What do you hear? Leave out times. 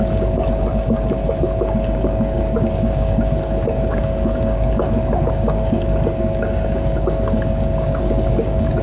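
Aquarium filter running: water trickling and splashing steadily, with a constant hum and frequent small, irregular pops.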